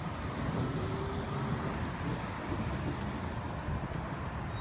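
Steady rain with wind buffeting the microphone, and a low rumble underneath.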